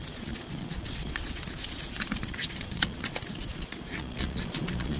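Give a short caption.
Silicone spatula stirring a thick paste of baking soda, olive oil and sour cream in a small glass bowl: faint, irregular soft clicks and taps against the glass with a quiet squishing beneath.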